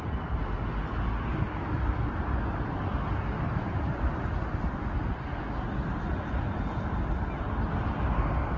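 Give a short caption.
Steady city street noise with a low rumble, as a Pesa tram approaches along its tracks.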